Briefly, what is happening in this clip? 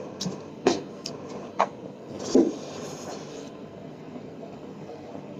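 Close-up eating sounds from a person eating rice and mixed vegetable curry by hand: chewing and wet mouth smacks, with short sharp clicks scattered through, over a steady background hiss.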